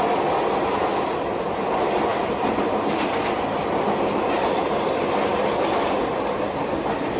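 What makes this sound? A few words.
subway train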